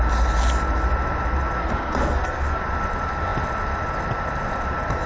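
Steady background noise: a low rumble and hiss with a constant thin high tone, the rumble strongest in the first second or so, and a faint tick about two seconds in.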